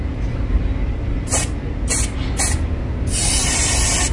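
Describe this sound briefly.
Aerosol can of spray lacquer being sprayed in about twenty short hissing bursts.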